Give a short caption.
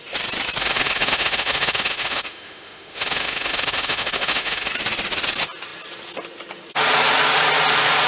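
Sandpaper rubbed by hand over a car's front bumper cover in quick back-and-forth strokes, three spells with short pauses, sanding down the old finish before painting.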